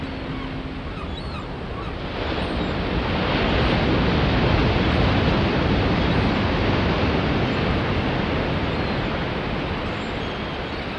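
Audience applause, a steady clatter of many hands that swells about two and a half seconds in and holds.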